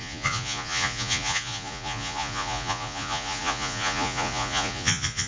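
Chicken pieces and tomato sizzling in a pan while being stirred with a spoon, with scrapes and knocks against the pan. Near the end comes a quick run of strokes, about seven a second.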